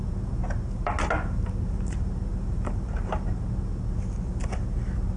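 A knife cutting through a chicken wing joint on a plastic cutting board: a few soft clicks and knocks of the blade, the two loudest about a second in, over a low steady hum.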